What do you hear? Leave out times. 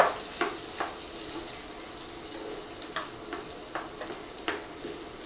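Freshly added chopped onions sizzling in hot oil in a kadai while being stirred with a wooden spatula; the sizzle slowly quietens.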